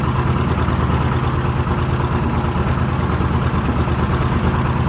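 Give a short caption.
2000 Suzuki VL1500 Intruder's liquid-cooled V-twin idling steadily.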